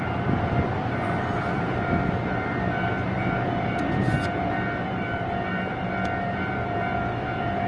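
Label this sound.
crossing alarm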